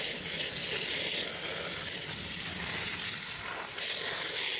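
Hose spray nozzle jet of water hissing steadily onto dry broken clay chunks in a plastic bucket; it starts suddenly as the nozzle is opened.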